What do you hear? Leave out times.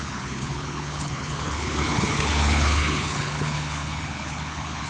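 Cars passing on the road one after another, each a swell of tyre and engine noise that builds and fades.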